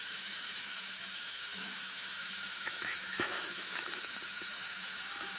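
GWR Manor-class 4-6-0 steam locomotive standing with steam hissing steadily from it, with a few light knocks and clanks about three to four seconds in.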